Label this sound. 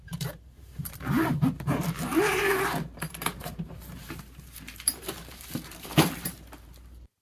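cat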